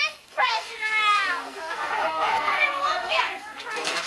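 Young children's high-pitched voices calling and chattering over one another, with no clear words.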